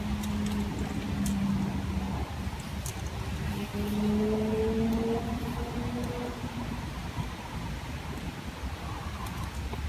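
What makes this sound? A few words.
climbing gear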